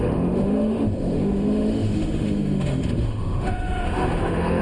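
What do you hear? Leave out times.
Subaru Impreza WRX wagon's turbocharged flat-four engine, heard from inside the cabin, revving up and easing off again and again through a tight gymkhana course. Tyres squeal at several points as the car slides through the turns.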